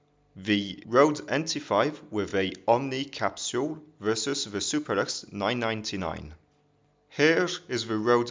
Sound effects > Other
I just got some Rode NT5-o capsules to record impulse reponses. Here I'm comparing the NT5-O to my previous omni microphone, the Superlux ECM-999 measurement microphone. I had found the Superlux to be too noisy, to adequately hear the reverb of a place until the end. I'm exaggerating there to normalise the sounds after 0.5s, but you can hear the NT5 can clearly recover some reverb while the Supelux is lost in noise. Gear Tascam FR-AV2 Rode NT5 with NT45-o capsule, superlux ecm-999. Both had a foam wind-cover on. Balloon popped 1m under the microphones. Commentary on a Mac book air m2 microphone. Indoors in a 490cm L x 300 W x 270cm H room.